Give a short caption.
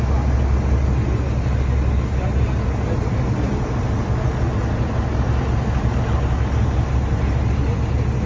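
A heavy engine running steadily with a deep hum, under indistinct voices of people nearby.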